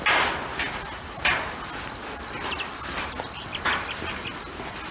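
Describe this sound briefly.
Cricket chorus: a steady, high-pitched, finely pulsed trill.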